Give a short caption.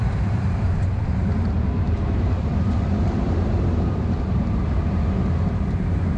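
Diesel engine of a 2021 Spartan Metro Star fire engine running steadily while driving, with road and wind noise from a camera mounted outside the truck.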